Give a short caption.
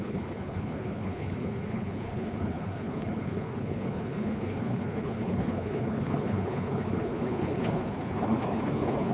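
Traffic on a snow-covered road: vehicles passing on the wet snow.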